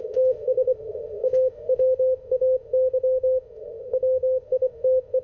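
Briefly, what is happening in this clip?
Morse code (CW) received on an HF amateur-radio receiver: a single tone around 550 Hz keyed on and off in dots and dashes, over band hiss narrowed to a slot around the tone by the receiver's CW filter.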